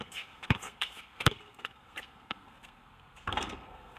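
A basketball being dribbled on an outdoor concrete court, a few sharp bounces about half a second apart, with a short scuff about three and a half seconds in.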